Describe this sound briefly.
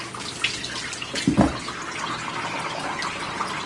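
Water running from a grooming-tub spray nozzle, splashing on a wet Maltese's coat and dripping into the tub.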